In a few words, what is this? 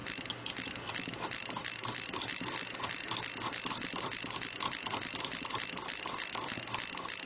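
nut and bolt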